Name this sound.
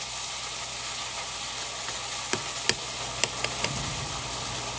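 egg slicer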